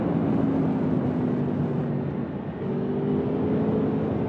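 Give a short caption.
Aprilia Tuono V4 1100's V4 engine under way on the road, its revs falling and rising several times.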